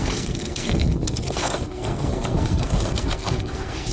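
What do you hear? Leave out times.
Digging forks driven into wet mud and stones, with scattered scrapes and knocks of the tines on stone over a steady low rumble.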